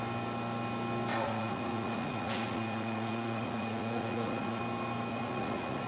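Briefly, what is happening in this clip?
Toyoda GL6 CNC cylindrical grinding cell running.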